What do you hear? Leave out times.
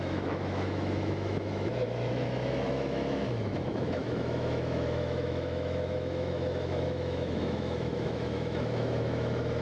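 Honda Crosstourer's V4 engine running under way, heard from the rider's seat.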